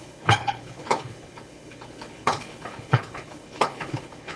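Aluminium lid of a Steamliner pressure cooker being twisted on its pot by the handle, giving about five separate light clicks and knocks spread over a few seconds.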